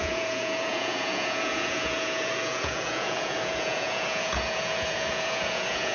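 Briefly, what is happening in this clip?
Upright vacuum cleaner running steadily with a constant motor whine as it is pushed over a hard floor, with a few small clicks and knocks along the way.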